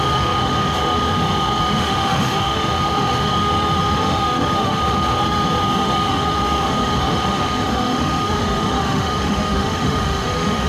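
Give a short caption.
Freight train rolling through a station.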